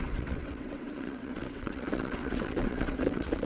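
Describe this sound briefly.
Wind rushing over the microphone and tyres rumbling over dirt as a full-suspension mountain bike rides down a trail, with a steady rattling from the bike.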